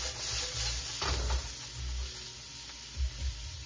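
Shrimp and vegetable stir-fry sizzling steadily in a hot wok as it is tossed and stirred, with one louder scrape about a second in.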